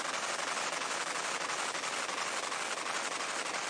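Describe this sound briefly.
Fiber laser engraving a Glock 19 pistol slide: a steady, dense crackle of rapid tiny snaps as the pulsed beam marks the metal.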